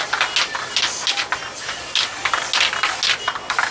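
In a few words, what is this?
crumpled paper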